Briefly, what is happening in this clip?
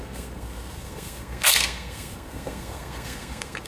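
A sheet of lined paper crackling crisply as it is handled.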